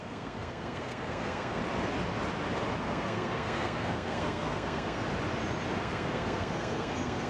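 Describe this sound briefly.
Model trains running on a large layout.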